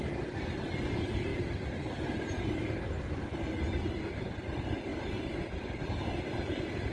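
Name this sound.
train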